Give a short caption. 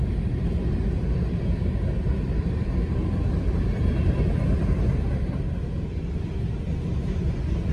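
Freight train rolling past, its cars making a steady noise on the rails.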